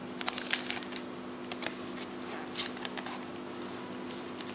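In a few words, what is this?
card pack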